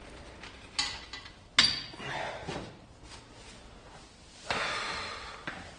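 Metal clank of a Nautilus pullover machine's weight stack and arm being let down, a lighter knock about half a second in and a loud ringing clank about one and a half seconds in. About four and a half seconds in comes one long, heavy exhale from the lifter, winded from a set taken to failure.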